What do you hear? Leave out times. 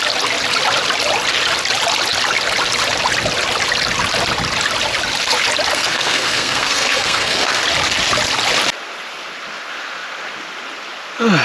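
A small moorland stream trickling and gurgling through a grassy channel.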